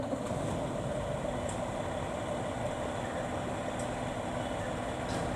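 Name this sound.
fire engine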